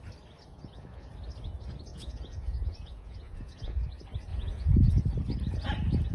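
Footsteps walking along a path, a low thudding that grows louder about four and a half seconds in, with a brief rustle. Small birds chirp throughout.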